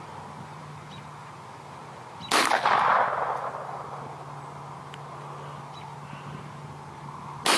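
Two shots from a .25 ACP pistol, about five seconds apart, each a sharp crack with an echo trailing off over about a second.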